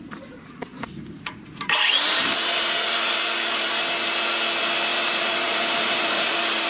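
Angle grinder driving a homemade centrifugal blower attachment, switched on about one and a half seconds in and running steadily with a high whine and rush of air, blowing onto the charcoal in a grill. Before it starts, faint crackles of the burning charcoal.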